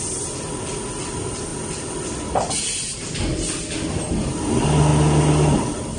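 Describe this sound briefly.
Pneumatic motor assembly machine running on a factory line.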